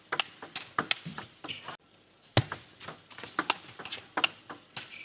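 Table tennis rally: a celluloid ball clicking in quick alternation off the rackets and the table, about three strikes a second. The sound drops out briefly a little over one and a half seconds in, then another rally starts with the same rapid clicking.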